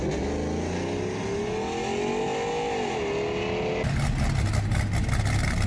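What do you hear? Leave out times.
A Ram pickup's V8 engine running at a drag strip: a steady rumble.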